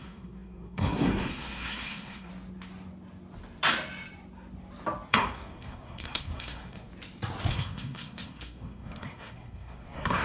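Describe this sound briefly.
Dog food hitting metal dog bowls and the bowls clattering as dinner is dished up.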